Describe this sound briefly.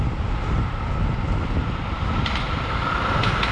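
Street traffic noise.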